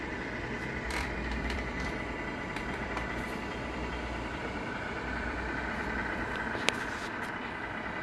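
Steady diesel-engine idle sound played by the engine-sound unit of a 1/14 Tamiya Scania P340 RC truck, with a single sharp click about six and a half seconds in.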